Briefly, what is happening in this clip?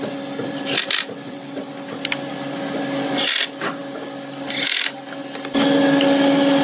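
Electric drill motor running with a steady whine, cutting out briefly now and then.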